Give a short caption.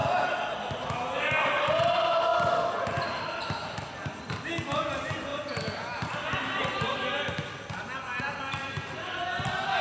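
A basketball bouncing on a hard court, with repeated sharp impacts, under loud shouting and calling between the players.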